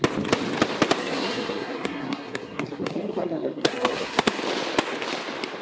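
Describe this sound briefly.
A 500-gram, 30-shot consumer fireworks cake firing in a string of volleys. Each volley opens with sharp launch and burst reports.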